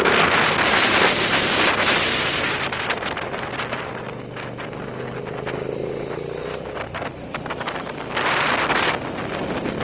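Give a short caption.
Motorcycle engine heard from on board, revving up and down through the corners as the throttle opens and closes.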